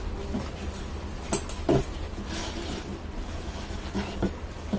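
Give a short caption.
Aluminium drink cans being slid and shuffled about on a table, giving a few scattered light knocks and a brief scrape over a low steady hum.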